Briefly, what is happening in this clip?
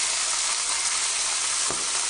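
Pork belly slices sizzling in a nonstick frying pan.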